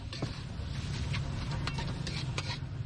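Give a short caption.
Metal spatula scraping and clicking irregularly against a large aluminium wok as a bean-sprout filling is stir-fried, over a steady low hum.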